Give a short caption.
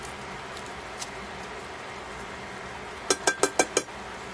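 Tongs clinking against a stainless steel pan of stir-frying cabbage and carrots.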